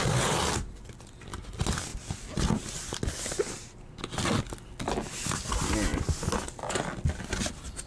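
A cardboard shipping case of sealed hobby boxes being handled and opened. Right at the start there is a rasp of cardboard lasting under a second, followed by scattered knocks, taps and rustles of cardboard.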